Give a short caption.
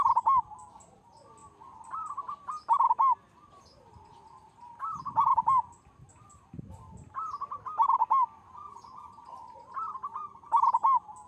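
Zebra dove (perkutut) singing.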